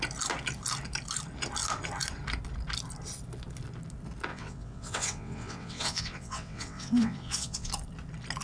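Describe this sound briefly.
Close-miked biting and chewing of a crispy, spicy fried chicken wing: a run of sharp crunches and crackles from the fried coating, with wet chewing between them as the meat is eaten off the bone.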